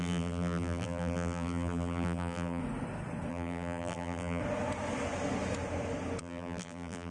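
A running engine drones steadily in the background and drops in level about six seconds in. Over it come a few light metal clicks and taps from a steel rod working the valve locks into a valve spring retainer on an aluminium cylinder head.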